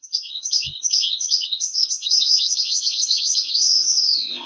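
Goldfinch × canary hybrid (a 'mule' or 'bastard' finch) singing: a fast, unbroken run of repeated high chirping notes, ending near the end in a long falling note. A brief low thump sounds about a second in.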